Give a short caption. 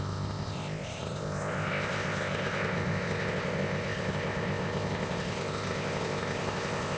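Mountfield M1 Monarch rotavator's 4 hp Briggs & Stratton single-cylinder engine running steadily.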